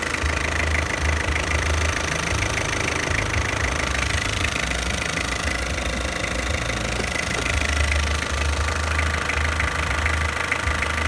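Peugeot 406's 2.1-litre XUD11BTE four-cylinder turbodiesel idling steadily with an even diesel clatter.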